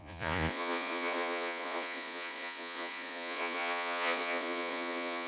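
Electric hand mixer switching on about half a second in and running steadily with a thin whine, its beaters mixing banana bread batter in a bowl.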